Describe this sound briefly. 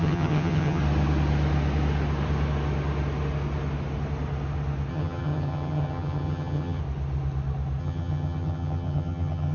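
Chevrolet 2500 pickup truck engine idling steadily.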